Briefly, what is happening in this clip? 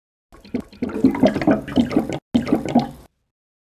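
Water cooler glugging, water gurgling and bubbling through the bottle.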